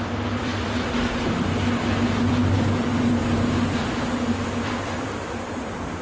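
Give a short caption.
Loaded tank-car freight train rolling away along the track.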